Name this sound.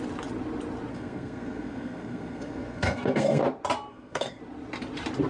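blender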